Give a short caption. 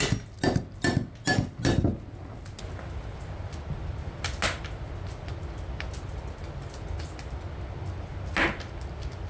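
A knife scraping the exposed bone of a beef shank clean.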